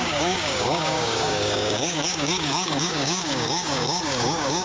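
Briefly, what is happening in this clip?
Small two-stroke petrol engines of 1/5-scale RC cars running on the track, their pitch swinging up and down over and over as the throttle is worked, with more than one engine heard at once.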